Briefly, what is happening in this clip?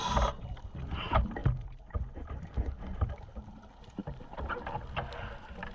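Underwater rumble of a diver moving through the water, picked up by a camera in a waterproof housing, with about five short hissing bursts spread through it.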